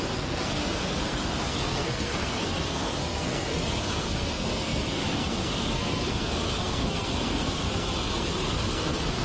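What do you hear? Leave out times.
Waterfall pouring: a steady, loud rush of falling water with no let-up.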